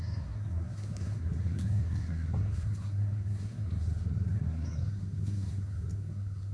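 Low, steady engine hum of a motor vehicle running nearby, swelling up and fading away near the end. Faint bird chirps come every second or two.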